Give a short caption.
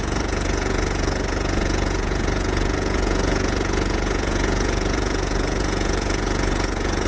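A fire engine's diesel engine idling steadily while the truck stands parked.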